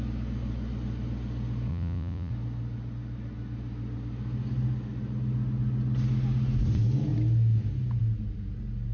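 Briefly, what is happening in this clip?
1996 Ford Mustang SVT Cobra's 4.6-litre DOHC V8 idling steadily through a Magnaflow cat-back exhaust.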